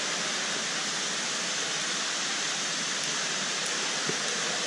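Steady hissing background noise of a large indoor shopping mall, with one short tap about four seconds in.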